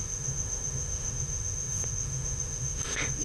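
A steady, high-pitched insect trill, finely pulsing without a break, over a faint low background hum.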